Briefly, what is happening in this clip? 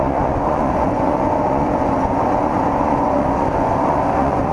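Yamaha Cygnus 125 scooter's single-cylinder engine running at a steady cruising speed.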